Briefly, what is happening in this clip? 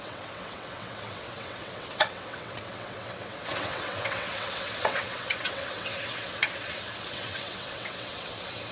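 Shrimp sizzling steadily in a hot skillet as they are stir-fried with a wooden spatula, with a few sharp clicks spread through.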